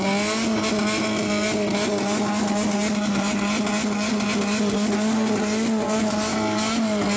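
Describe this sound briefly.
Alfa Romeo GT engine and exhaust revved while stationary: a few quick blips of the throttle.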